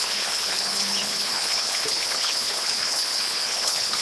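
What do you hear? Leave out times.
A steady, high-pitched insect chorus with a slight even pulse, over a faint background hiss.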